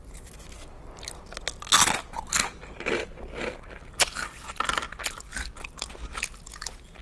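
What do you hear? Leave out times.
Close-miked eating of a grilled cheese sandwich.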